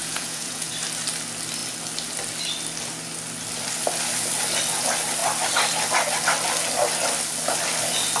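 Thick onion-tomato masala sizzling in oil in a non-stick kadhai. From about three and a half seconds in, a wooden spatula stirs and scrapes it around the pan, and the sound grows louder.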